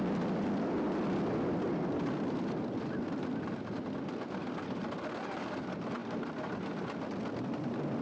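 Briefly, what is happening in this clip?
Wooden roller coaster train running along its track, recorded from on board.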